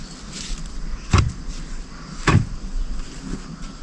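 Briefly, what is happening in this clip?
Four sharp knocks at irregular spacing.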